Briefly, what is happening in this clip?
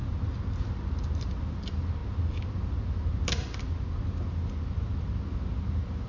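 A steady low rumble throughout, with scattered short crackles and clicks from vinyl wrap film being pressed and handled by hand, bunched in a few clusters.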